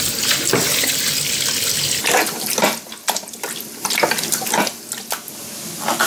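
Tap water running into a glass bowl of cut raw chicken pieces, falling away about two and a half seconds in. After that, hands rub and slosh the chicken in the water, with irregular splashes and light knocks against the bowl.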